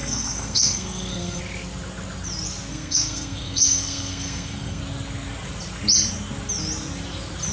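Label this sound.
bird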